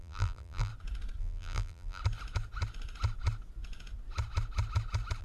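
Airsoft gunfire: sharp clicks and ticks in irregular clusters, some quick runs of several in a row, each with a short ringing crack.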